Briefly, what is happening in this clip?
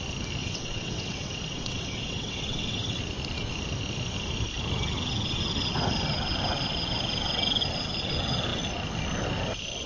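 Night insects chirping in a steady rhythmic pulse of high notes.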